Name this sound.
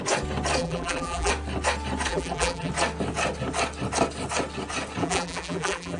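hand plane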